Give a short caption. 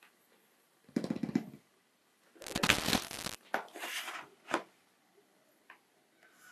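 Hands handling a cardboard shoe box: several short scuffs and rubs of cardboard.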